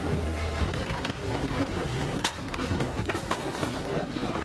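Wave from a glacier calving crashing over a small boat: a loud, continuous rush of water, with several sharp knocks about halfway through as the boat and camera are thrown about.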